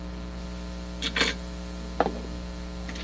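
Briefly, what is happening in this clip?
Steady electrical hum, with a few faint light clicks and short rustles as small mounting parts (standoff posts and springs for a CPU block) are handled.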